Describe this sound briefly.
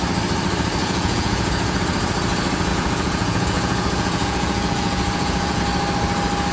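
Machinery running steadily, an even engine-like hum.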